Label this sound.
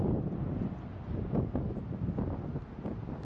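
freight train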